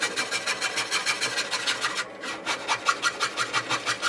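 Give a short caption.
Hand rasp scraping along the live edge of a zelkova slab in quick, even back-and-forth strokes, grinding off decayed wood.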